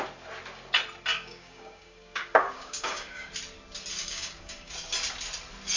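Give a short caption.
A series of irregular metal clanks and scrapes from a brick wood cookstove: the cast-iron firebox door being opened and a metal poker knocking and raking the burning wood inside the firebox.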